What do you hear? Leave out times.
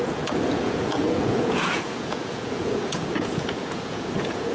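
Scattered sharp clicks and taps of a screwdriver and the plastic choke linkage as a new carburetor is fitted to a chainsaw.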